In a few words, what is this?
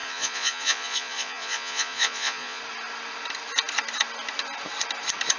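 file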